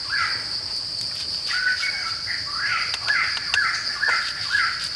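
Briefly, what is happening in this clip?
Forest ambience.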